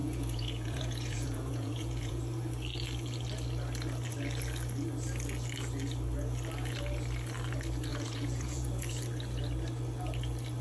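Cooled brewed coffee pouring in a thin stream from a glass coffee carafe into a silicone ice cube tray, with many small irregular splashes as the cubes fill. A steady low hum runs underneath.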